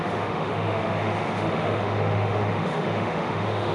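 Steady background noise with a constant low hum, unchanging throughout: room or machine noise with no speech.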